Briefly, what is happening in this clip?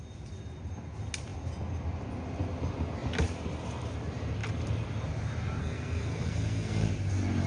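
Street traffic: motorcycle and car engines running past, swelling and fading, with a few sharp knocks.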